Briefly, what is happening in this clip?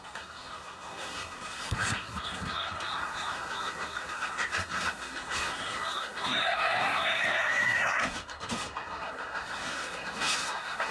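Chickens calling.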